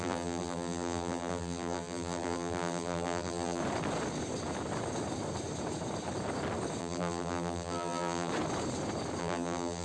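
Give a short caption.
The running noise of a diesel locomotive travelling at speed, mixed with wind rushing over the microphone as one loud, steady roar.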